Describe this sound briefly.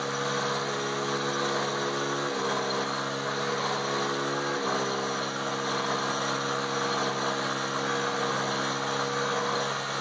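Small 50cc youth quad's engine held at high, steady revs on the rev limiter during a chained stationary burnout, rear tyres spinning on wet, chain-lubed ground.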